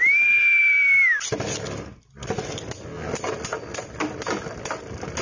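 A loud, steady high tone lasting about a second near the start. After a short pause, Beyblade spinning tops whir and clash in a plastic stadium dish, with rapid irregular clicks and scrapes of the metal and plastic tops striking each other and the stadium wall.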